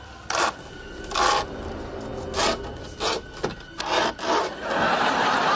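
A series of short scraping noises, five or six of them about a second apart. Studio audience laughter starts near the end.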